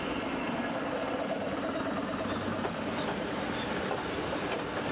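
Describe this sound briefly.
Electric multiple unit train rolling past at close range: steady running noise with repeated wheel clicks over the rail joints and a humming drive tone that shifts in pitch.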